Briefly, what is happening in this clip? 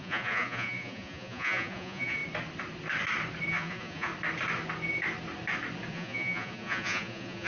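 Irregular clicks and knocks of a hand tool working on the fittings and plastic housing of a wall-mounted electric instant shower heater being taken apart.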